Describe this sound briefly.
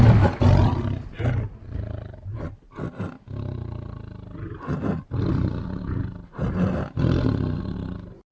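Tiger roaring and growling in two bouts.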